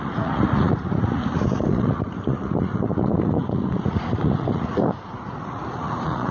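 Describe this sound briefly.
Wind buffeting the phone microphone on a moving bicycle, a continuous rushing rumble with many short knocks and rattles.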